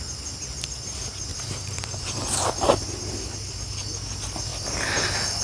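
Crickets chirping steadily in a high, pulsing trill, with a couple of short rustles about halfway and footsteps swishing through grass near the end.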